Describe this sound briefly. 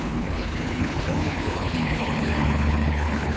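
City street traffic: a steady wash of passing cars and engines.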